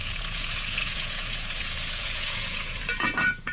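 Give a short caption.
Sliced potatoes frying in hot bacon grease in a Lodge 10-inch cast-iron camp Dutch oven, sizzling steadily while being stirred with a wooden spoon.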